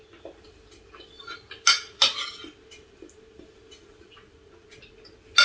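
Eating at a table: two sharp clicks about two seconds in, then near the end a louder clink with a brief ring as a metal spoon strikes a ceramic dish. A faint steady hum underneath.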